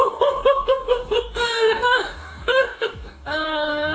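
A woman laughing in a quick run of short bursts, falling in pitch, then a long held vocal note that steps up slightly in pitch near the end.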